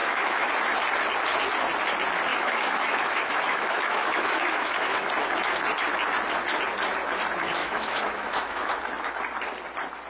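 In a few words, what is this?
applause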